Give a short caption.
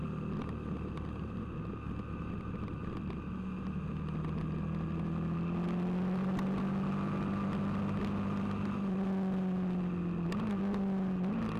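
Suzuki TL1000R's 996 cc V-twin engine heard on board the bike at speed on track. Its note repeatedly rises under acceleration and drops with gear changes and braking.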